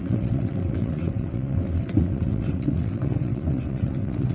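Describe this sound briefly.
A vehicle engine running steadily with tyres rolling over a rough dirt track, heard from inside the cabin, with many small knocks and rattles throughout.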